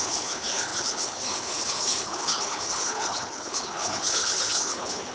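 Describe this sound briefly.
Toothbrush scrubbing teeth in quick, irregular back-and-forth strokes.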